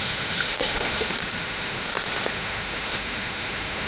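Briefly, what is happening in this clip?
A steady even hiss.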